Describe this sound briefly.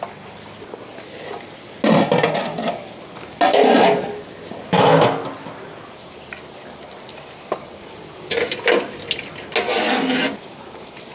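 Metal utensils clinking and scraping against pots and dishes in irregular clusters, some strikes ringing briefly, with quiet pauses in between.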